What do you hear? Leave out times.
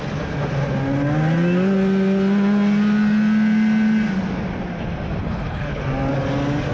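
1983 Yamaha Excel III snowmobile's two-stroke engine under way, its pitch climbing each time the throttle is opened and dropping back when it is eased off, again and again. It runs on carburettor jets the owner calls the worst he has ever seen.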